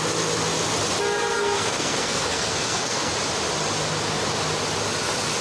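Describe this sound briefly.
Heavy rain falling on a flooded road, a steady hiss.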